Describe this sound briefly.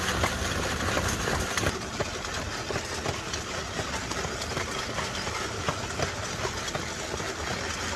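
Steady rumble and rattle of a horse-drawn wooden cart rolling along a road.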